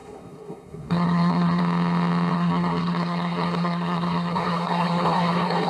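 A steady, low droning hum with many even overtones starts abruptly and holds level, with a crackling, chattering noise joining it about four seconds in.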